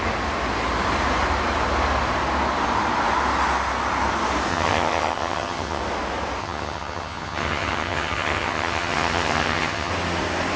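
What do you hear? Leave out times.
Street traffic: cars driving past one after another over a steady low rumble, the sound swelling and easing as vehicles come and go.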